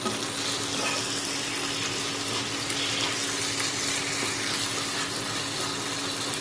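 Shell pasta and chicken sizzling in a non-stick frying pan while a spatula stirs and tosses them, with a steady low hum underneath.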